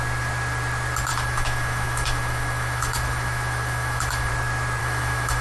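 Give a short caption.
Computer mouse button clicking faintly about fifteen times at irregular intervals as lines are picked one by one to trim. A steady low electrical hum and a thin high tone run underneath.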